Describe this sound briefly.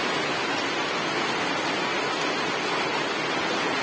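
Heavy tropical rain falling steadily, a continuous even hiss of rain on puddles and grass.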